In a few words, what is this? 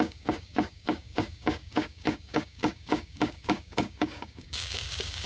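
knife chopping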